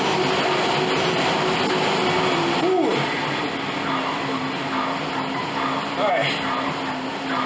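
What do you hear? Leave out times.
Bowflex Max Trainer M7's air-resistance fan whining at a steady pitch under hard pedalling during a sprint interval.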